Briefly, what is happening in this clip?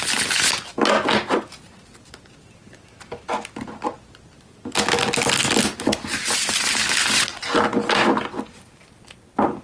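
A deck of tarot cards shuffled by hand.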